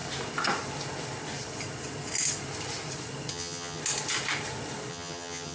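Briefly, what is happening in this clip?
A handful of small, sharp metal clicks and taps as screws are picked up and turned into a finned metal heat sink with a small screwdriver, over a faint steady hum.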